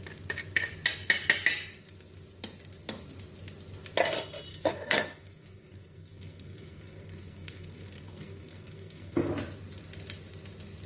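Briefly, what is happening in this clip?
Cooking utensils clattering against a large aluminium wok: a quick run of tapping and scraping as a metal ladle is cleaned off with a plastic spatula.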